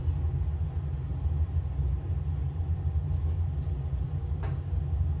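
Steady low rumble of a running machine, with a single light clink about three-quarters of the way through as a plate is set down on a table.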